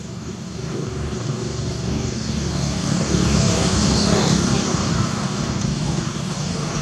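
A motor vehicle's engine passing by, growing louder to a peak about four seconds in, then fading.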